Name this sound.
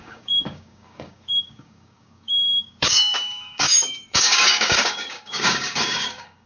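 shot timer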